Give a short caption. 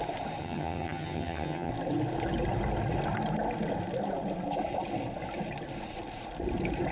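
Scuba regulator breathing heard underwater.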